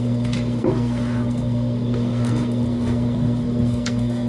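Chef's knife cutting through a ring of sausage on a plastic cutting board: a few soft knocks as the blade meets the board, a sharper one about a second in, over a steady low electrical hum.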